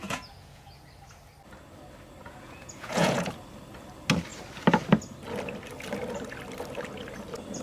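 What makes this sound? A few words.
pouring water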